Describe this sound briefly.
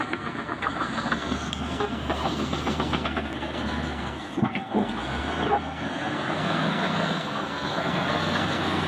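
LiuGong B160C crawler bulldozer working close by: its diesel engine running steadily while the steel tracks clatter and the blade pushes loose red soil.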